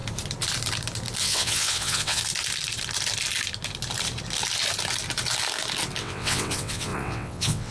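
A foil trading-card pack of 2021-22 Optic basketball cards being crinkled and torn open by hand, with a run of irregular crackling rustles that dies down near the end.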